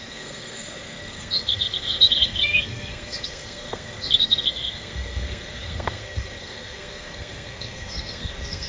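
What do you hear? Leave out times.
Wild songbirds singing, several bursts of quick high chirps and trills with short pauses between, along with a couple of lower, falling calls.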